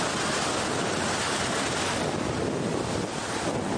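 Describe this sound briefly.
Steady wind rushing over the microphone, with the wash of beach surf beneath it.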